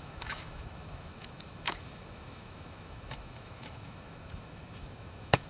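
A handful of short, sharp snaps over a faint steady hiss, the loudest about one and a half seconds in and just before the end.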